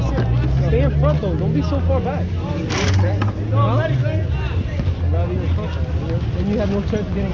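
Several people chatting in the background, with no clear single voice, over a steady low rumble. A brief sharp noise comes about two and a half seconds in.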